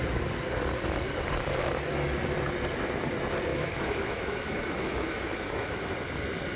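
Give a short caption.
Motorbike running while riding along a street, with steady road and wind rumble and passing traffic.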